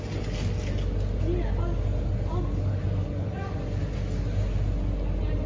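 A steady low hum with faint, distant voices over it, heard in a small shop.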